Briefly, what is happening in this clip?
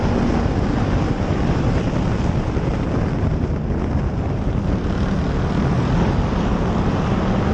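Stock car's engine running hard at racing speed, heard from an onboard camera, its pitch rising and falling a little as the throttle changes around the oval.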